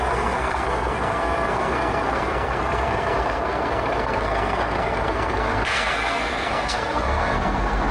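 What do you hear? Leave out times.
FS ALn 668 diesel railcar running, a steady engine-and-rail noise.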